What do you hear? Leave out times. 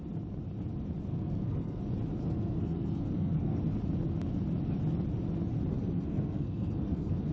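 Airliner cabin noise on the takeoff roll: a steady low rumble of the Boeing 767's jet engines and the runway, heard through the cabin.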